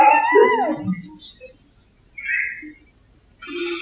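A man's voice giving one high, falsetto-like vocal call that rises and then falls, lasting about a second. A couple of faint, breathy sounds follow.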